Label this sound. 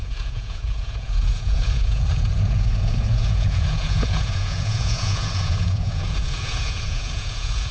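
snowboard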